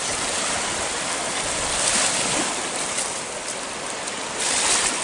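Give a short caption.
Shallow surf washing and splashing around a person sitting in the water, swelling and ebbing in repeated surges, with some wind buffeting the microphone.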